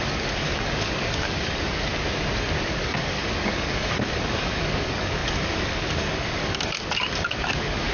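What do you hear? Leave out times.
Ice climbing gear at work: irregular sharp clicks and short clusters of metallic jingling from carabiners and ice screws on a climber's harness, with single strikes of ice axe picks and crampons into ice, over a steady hiss.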